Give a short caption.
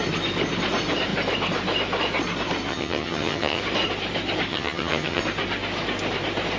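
Steam-hauled passenger train passing close below and running away down the line. The coaches' wheels click over the rail joints in repeated groups over a steady rumble, with a hiss of steam.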